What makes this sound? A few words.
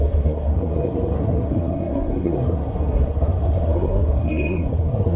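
traffic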